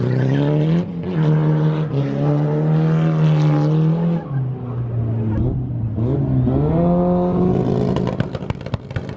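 A car's engine revving hard as it pulls away, its pitch climbing and dropping through gear changes, then a second hard rev about six seconds in. Rapid crackling follows near the end.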